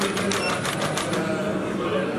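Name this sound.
robot dog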